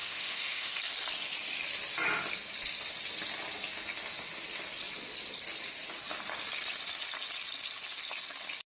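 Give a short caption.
Whole small bata fish frying in hot oil in a metal kadai: a steady loud sizzle.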